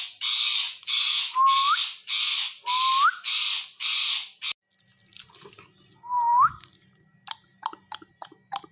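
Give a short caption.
Indian ringneck parakeet screeching: repeated harsh squawks, many ending in a short rising whistle. After a pause with a few sharp clicks.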